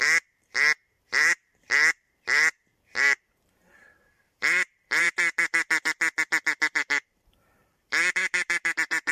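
Kynat mouth-blown duck call imitating mallard quacks to lure ducks: seven evenly spaced quacks about half a second apart, then after a pause two fast runs of rapid quacks.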